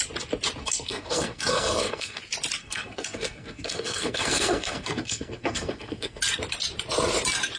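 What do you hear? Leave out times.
Eating sounds: loud slurping of noodles and soup from a bowl, chewing and mouth noises in irregular bursts, with occasional clinks of chopsticks and spoon against a bowl and glass.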